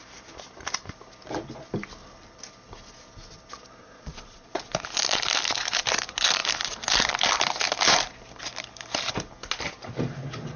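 A foil trading-card pack wrapper torn open and crinkled by hand. A few light handling clicks come first, then about halfway through a dense run of sharp tearing and crinkling that peaks near its end.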